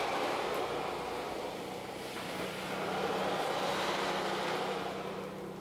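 Piano accordion made to 'breathe': the bellows are opened and closed with the air valve open and no keys pressed, giving a soft rush of air that swells twice. A faint, steady low tone sounds under it in the second half.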